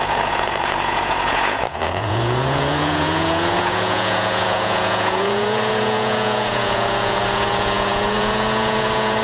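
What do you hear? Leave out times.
Paramotor trike engine and propeller running steadily at low throttle.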